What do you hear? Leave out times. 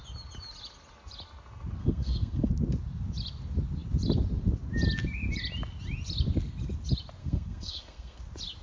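Birdsong.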